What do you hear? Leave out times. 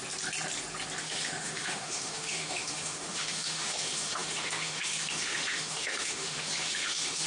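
Water running from a waterfall-style bathroom tap into a ceramic basin, splashing as hands are rubbed and rinsed under the stream.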